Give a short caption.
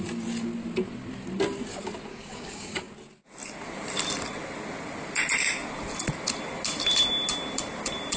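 Steel ladle clinking and scraping against a steel saucepan while stirring a thick milk mixture.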